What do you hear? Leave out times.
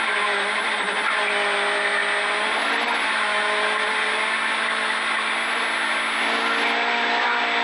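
VW Golf Mk2 Group H rally car's four-cylinder engine pulling hard at high revs inside the cabin on a gravel stage. The pitch holds fairly steady.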